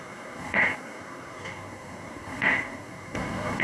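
Kitchen knife cutting through a soft pork pâté loaf and knocking on a wooden cutting board: three sharp knocks, a second or two apart.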